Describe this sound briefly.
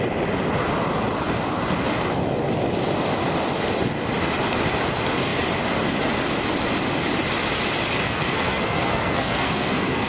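Steady rush of wind over the microphone of a camera carried through the air under an open parachute canopy during the descent.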